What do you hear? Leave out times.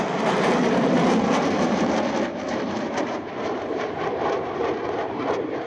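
Boeing EA-18G Growler's twin turbofan jet engines, loud.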